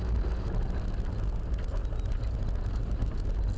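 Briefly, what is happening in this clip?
Vehicle engine running with a steady low drone, heard from inside the cab while driving along a snow-covered road.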